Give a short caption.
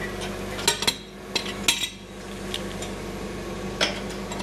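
A steady low machine hum with scattered metallic clinks and knocks.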